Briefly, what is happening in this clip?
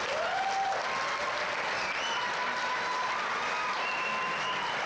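Audience applause that breaks out suddenly and goes on steadily.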